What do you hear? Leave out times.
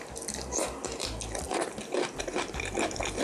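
Close-miked chewing of gamjatang fried rice: a steady run of wet mouth clicks and smacks.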